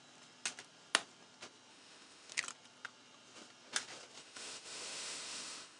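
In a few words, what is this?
egg cracking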